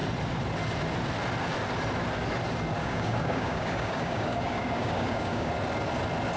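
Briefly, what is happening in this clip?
Mine-train roller coaster climbing its chain lift hill: the lift chain and the train running with a steady, loud mechanical clatter.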